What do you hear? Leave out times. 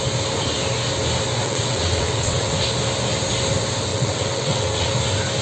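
Steady background noise: an even hiss with a low hum and a faint steady tone, unchanging throughout.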